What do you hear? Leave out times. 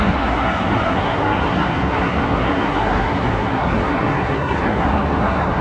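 Rinkai Line 70-000 series electric train pulling out and running away along the track: a steady rumble with a thin whine that rises slightly in pitch as it gathers speed.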